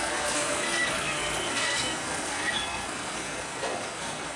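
A train passing: a steady rushing rumble of wheels on rail, with a few short, high wheel squeals in the first half and occasional clacks.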